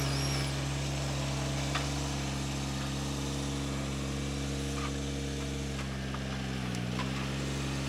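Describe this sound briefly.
Compact John Deere tractor's diesel engine running steadily under work.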